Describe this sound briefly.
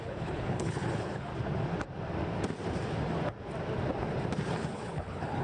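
Aerial firework shells bursting in quick succession, their booms running together into a continuous rumble, with several sharp cracks along the way.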